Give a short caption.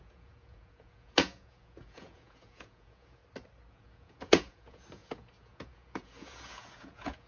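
VHS tape cases being handled and set down on a wooden floor: a string of sharp clacks and knocks.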